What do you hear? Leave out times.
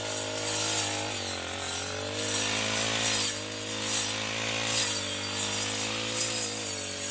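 Backpack four-stroke brush cutter fitted with a round circular-saw blade, cutting tall grass.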